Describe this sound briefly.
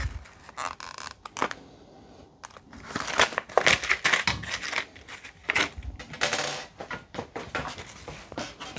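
Small metal assembly screws and washers clinking and rattling as they are picked through by hand, in irregular clusters of short clatters.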